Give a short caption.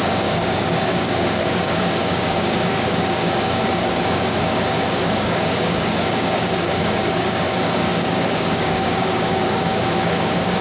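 Clutch drum of a 09G (Aisin TF60SN) six-speed automatic transaxle being worked down by hand over the clutch plates, over a steady background hum. There is one sharp metal knock.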